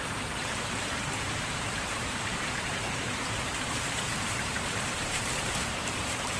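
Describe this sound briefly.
Shallow stream running fast over its bed: a steady, even rush of water.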